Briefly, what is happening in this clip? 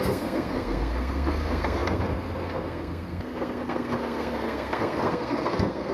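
Heavy earthmoving machinery at work: engines rising in revs several times over a continuous heavy rumble.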